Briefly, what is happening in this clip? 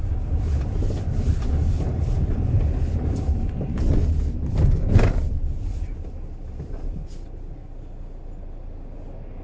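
A car driving.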